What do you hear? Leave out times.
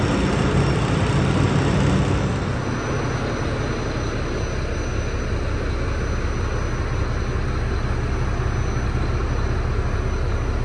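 Volvo VNL truck tractor's diesel engine idling with a steady low hum.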